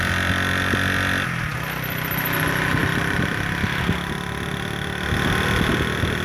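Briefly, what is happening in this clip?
Motorcycle engine running on the move.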